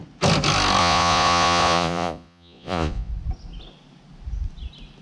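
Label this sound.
power tool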